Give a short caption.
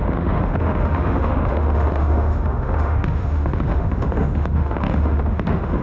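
Dense barrage of aerial firework shells bursting: a continuous low rumble of booms with many sharp crackles and pops all through.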